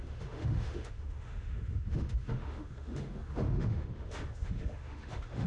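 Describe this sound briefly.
Sea water lapping and slapping against the hull of a small fishing boat, with irregular knocks and splashes over a steady low rumble.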